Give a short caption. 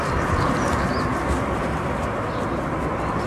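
Tibetan mastiff puppies playing together, with occasional small dog noises, over scattered short high-pitched chirps.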